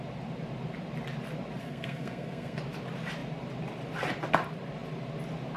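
Small crinkles and clicks of a Knorr tomato bouillon cube's foil wrapper being opened by hand, with a louder double crinkle about four seconds in, over a steady low hum.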